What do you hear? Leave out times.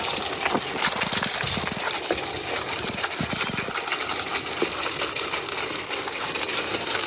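Zwartbles ewes eating feed pellets from a metal trough close to the microphone: a dense, continuous clatter of crunching and pellets clicking against the metal.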